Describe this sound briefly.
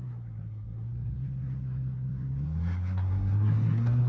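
Jeep Wrangler Rubicon engine running at low revs as it crawls up a rock ledge.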